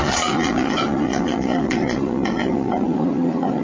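Rubber spatula scraping thick condensed cream of chicken soup out of a tin can: a few short scrapes and taps, the loudest about half a second in, then faint scattered ticks over a low steady hum.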